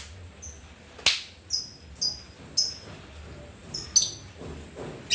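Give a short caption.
Caged lovebird singing in full voice.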